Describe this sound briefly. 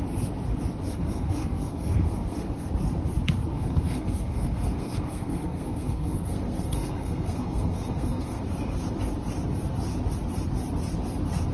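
A plastic face-massage roller with spiky wheels rolled over a cat's head and ears, making a steady soft scratchy rubbing through the fur.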